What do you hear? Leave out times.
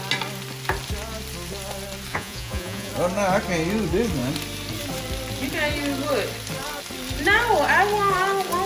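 Food sizzling in a frying pan while it is stirred, with a utensil clicking against the pan every so often.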